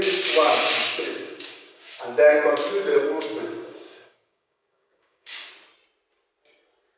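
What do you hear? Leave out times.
A man's voice making short wordless vocal sounds and breathy exhalations.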